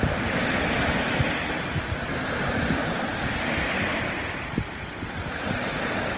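Small waves lapping and washing on a beach, the wash swelling and fading every few seconds, with wind rumbling on the microphone.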